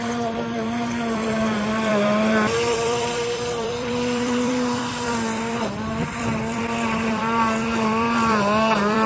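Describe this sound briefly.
Litheli 2x20V (40 V) cordless brushless 17-inch lawn mower running with a steady whine as it cuts very tall, overgrown grass.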